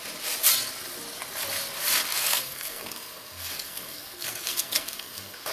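Dry spaghetti being stirred and pushed down into simmering broth in a cast-iron pot with a spoon: short scraping, rustling swishes over a steady bubbling hiss, which grows louder near the end.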